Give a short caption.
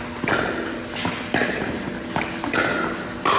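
Pickleball rally.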